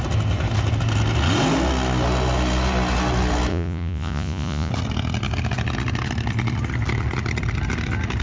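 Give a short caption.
Loud drag racing car engines running at the starting line, a deep steady rumble under everything.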